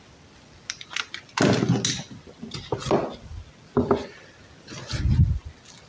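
Handling noises: foil coffee packets rustling and bumping, and a kitchen drawer being opened. There are several separate knocks and clicks, and a low thump about five seconds in.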